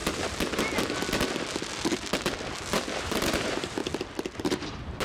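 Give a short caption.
VDN Fireworks 'Grada' firework firing shots in quick succession: a dense, unbroken run of bangs and pops as shells launch and burst.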